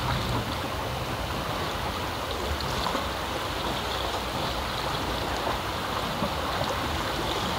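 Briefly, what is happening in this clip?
Sea water washing and trickling over rocks at the foot of a cliff: a steady rush with small scattered splashes.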